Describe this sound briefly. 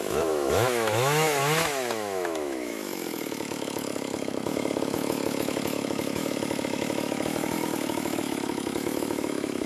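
Two-stroke chainsaw revved up and down over and over in quick, rhythmic swings of pitch, with a couple of short breaks.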